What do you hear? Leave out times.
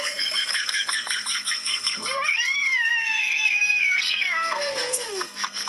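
A cat caterwauling.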